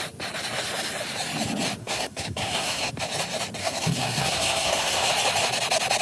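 Stiff-bristled plastic scrub brush scrubbing gritty Bar Keepers Friend cleanser into vinyl boat seat upholstery, a rasping rub. A few light clicks come in the first half, then the scrubbing settles into fast, even back-and-forth strokes that grow louder toward the end.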